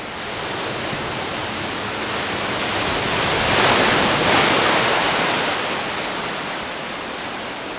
Soundscapes > Nature
Surf recorded from above and pretty near, in the old dock from Mollendo - Peru // Olas reventando, grabadas desde muy cerca, en la plataforma del antiguo muelle de Mollendo, en Peru
El muelle de Mollendo tiene una plataforma desde la cuál la gente suele hacer clavados, las olas pasan por debajo y pude grabarlas desde muy cerca Mollendo's dock has a platform that people use to practice diving. In winter, surf pass down the platform and I could record it from pretty near Recorded with the Zoom H6 with its MidSide microphone.
beach, close, dock, field-record, mid-side, ocean, sea, seagulls, surf, water, waves, winter